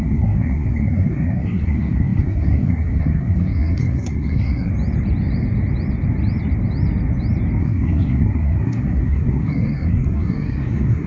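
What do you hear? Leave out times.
Outdoor ambience.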